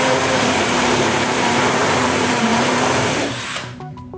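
Power drill boring an 8mm hole into a solid wall for a nylon wall plug, running at a steady pitch with its bit grinding into the masonry, then stopping about three and a half seconds in.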